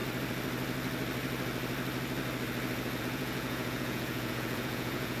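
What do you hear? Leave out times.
Pressure washer engine running steadily under a hiss of water spray.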